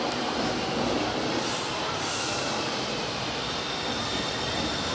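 São Paulo Metro Line 1 trains rolling into the station, a steady rumble of wheels on rail as the stainless-steel cars pass along the platform. About halfway through, a faint high-pitched whine comes in over the rumble.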